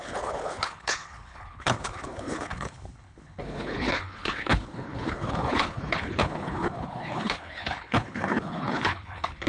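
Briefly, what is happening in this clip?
Skateboard rolling on concrete, with sharp clacks of the tail popping and the board landing, about a dozen times.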